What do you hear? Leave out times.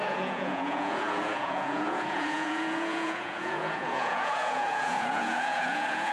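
Two drift cars, a BMW E30 and a BMW E36, sliding sideways in tandem: their engines rev up and down while the tyres squeal continuously.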